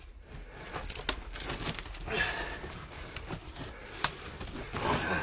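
Scuffing and rustling of clothing and gear against rock as a person crawls through a tight mine passage, with a few sharp knocks along the way and two longer rustles, about halfway through and near the end.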